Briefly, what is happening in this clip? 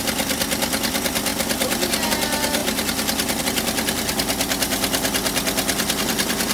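Mopar 413 V8 of a 1972 Superior motorhome running with the engine cover off, just brought back to life after sitting about twenty years.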